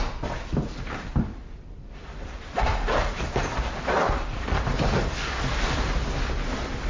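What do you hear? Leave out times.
Bathroom foley: fixtures being handled, a run of knocks, clicks and bangs.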